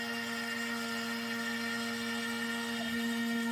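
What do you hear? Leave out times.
Trim-router spindle of a NymoLabs NBX-5040 CNC router running at 12,000 RPM with a steady whine, its bit cutting a shallow 1/16-inch pass through MDF at 50 inches per minute.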